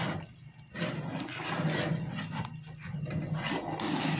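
Kheer, rice cooking in milk, being stirred with a ladle in a metal pot on the stove: a rushing, rubbing sound that dips briefly about half a second in.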